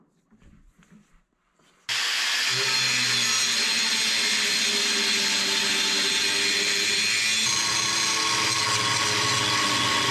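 A handheld power tool cutting into a snow-track bracket that rubs on the brake caliper. It starts abruptly about one and a half seconds in and runs steadily under load, with a slight change in pitch about two-thirds of the way through.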